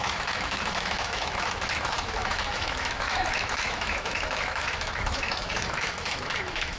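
Spectator applause: many hands clapping steadily, thinning out near the end.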